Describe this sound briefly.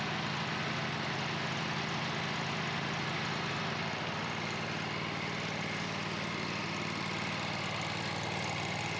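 Engine idling steadily, left running to warm up.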